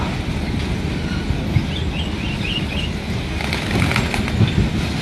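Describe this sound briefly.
Caged hill myna flapping its wings and shifting about in a wire cage.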